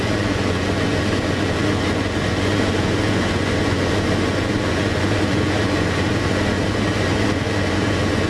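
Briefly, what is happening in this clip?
Tecnam P92 Echo Super light aircraft's Rotax 912 flat-four engine and propeller droning steadily in flight, holding an even pitch with no change in power.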